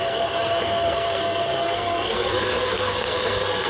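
KitchenAid Artisan stand mixer running at a fast speed, its flat beater whipping buttercream in a glass bowl: a steady motor whine over the churning of the cream. The whine's pitch shifts slightly about halfway through.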